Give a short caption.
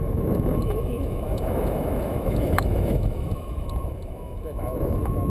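Wind rushing over the microphone of a pole-held camera on a paraglider in flight: a loud, low rumbling rush that swells and eases.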